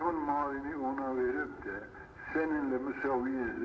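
A man's voice speaking without a break, from an old recording that sounds muffled and thin, with its high end cut off.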